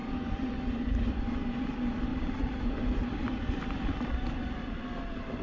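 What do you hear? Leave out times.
E-mountain bike's mid-drive motor whining steadily under load in boost assist on a steep climb, over tyre and trail rumble, with a few sharp knocks from bumps.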